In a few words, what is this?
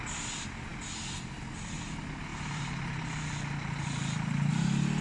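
reversing alarm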